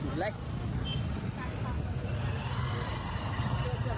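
Busy city street noise: a steady low rumble of traffic with vehicles passing, and a man's voice briefly at the start.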